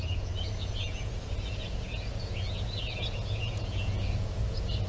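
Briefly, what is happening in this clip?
Songbirds twittering and chirping in a busy, near-continuous chorus, with a few short lulls, over a low steady rumble.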